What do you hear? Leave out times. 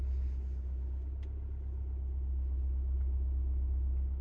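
Volkswagen van's diesel engine and road noise heard from inside the cab.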